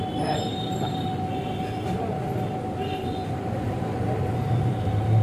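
Steady mechanical rumble with a constant whining tone held throughout, the low rumble swelling a little near the end.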